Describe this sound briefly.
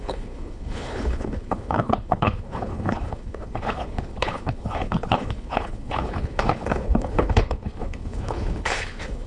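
Hand tool driving a long screw through a gaming chair's armrest bracket into the seat frame: a fast run of clicks with metal scraping and rubbing as the screw is turned in.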